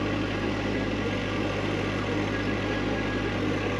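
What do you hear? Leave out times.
An engine running steadily, its pitch jumping to a new level several times.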